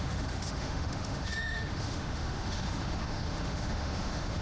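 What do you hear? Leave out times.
Cabin noise inside a moving articulated city bus.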